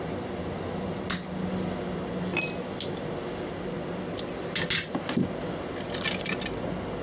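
Sharp clicks and light metallic clinks of a soldering iron and tools being handled and set down on a rubber bench mat, a few isolated ones then a quick cluster about four and a half seconds in. A steady low hum runs underneath.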